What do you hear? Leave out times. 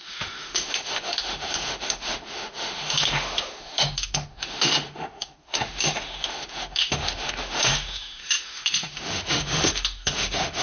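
StP hand roller rolled back and forth over foil-faced sound-deadening sheet wrapped around a plastic sewer pipe, pressing the sheet on: a continuous scraping rasp of short strokes with a few brief pauses.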